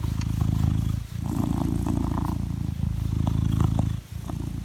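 Blue British Shorthair cat purring close up, in long steady phrases broken by short pauses about a second and a half and about four seconds in.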